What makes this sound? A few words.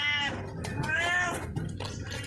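cat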